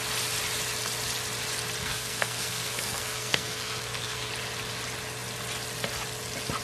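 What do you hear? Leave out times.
Onions, peppers and tomatoes sizzling steadily in a nonstick frying pan while a wooden spatula stirs them, with sharp clicks now and then as it knocks the pan. A steady low hum runs underneath.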